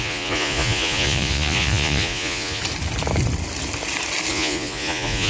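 Bicycle rolling along a gravel road: tyres crunching, with scattered small clicks and rattles from the bike and gusty wind rumble on the microphone.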